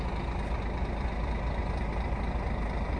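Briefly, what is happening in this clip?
Scania Irizar coach's diesel engine idling steadily: a low, even rumble that grows slowly louder.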